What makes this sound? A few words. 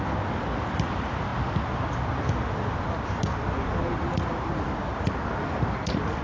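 football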